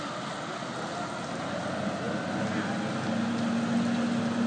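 Large boat-lift forklift's engine running, with a steady hum that grows louder from about two seconds in.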